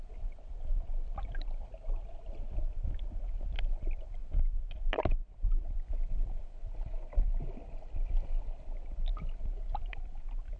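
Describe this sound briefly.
Underwater sound picked up by a GoPro in its waterproof housing: water sloshing and gurgling over a steady low rumble, with many scattered knocks and clicks.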